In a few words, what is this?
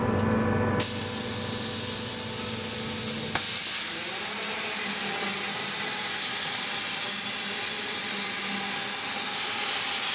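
plasma cutter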